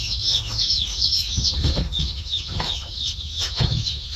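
A brooder full of newly arrived baby chicks peeping constantly, a dense chorus of high, falling cheeps. Several sharp knocks come in the second half as the wooden-framed screen lid is handled onto the box.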